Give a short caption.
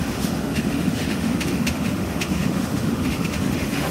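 A fine paintbrush dabbing and stroking on watercolour paper: a run of faint, short, scratchy strokes at an uneven pace, over a steady low hum.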